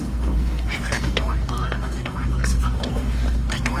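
Hushed whispering, with short rustling and handling noises, over a steady low hum.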